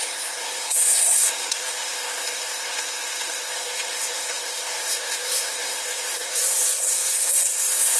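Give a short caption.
Wood lathe running with a steady hum while a hand-held turning gouge scrapes and cuts the face of a spinning wooden disc, in several bursts of cutting with short pauses.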